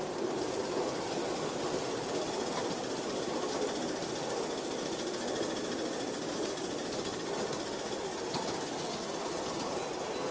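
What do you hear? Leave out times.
Ride-on miniature railway train running along its track, heard from a passenger car: a steady rumble of wheels on the rails.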